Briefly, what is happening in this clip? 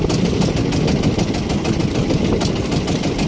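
Outrigger fishing boat's engine running steadily with a fast, even chug, with scattered sharp clicks over it.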